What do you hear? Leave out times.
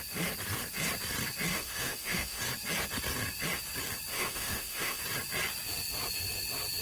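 Forest ambience: a steady high-pitched hiss and drone.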